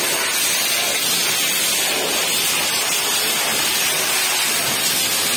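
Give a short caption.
Pressure washer lance blasting a high-pressure water jet against a semi-trailer's tarpaulin curtain side: a steady, loud hiss of spray.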